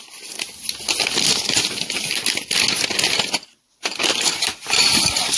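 Kraft paper wrapping being crinkled and torn open by hand, in irregular rustles and rips. The sound cuts out completely for a moment about two-thirds of the way through.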